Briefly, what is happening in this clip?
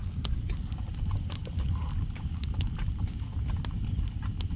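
Wood campfire crackling, with sharp irregular pops and snaps over a low steady rumble.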